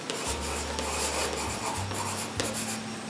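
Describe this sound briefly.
Chalk scratching on a small handheld chalkboard as a word is written, in a run of short strokes.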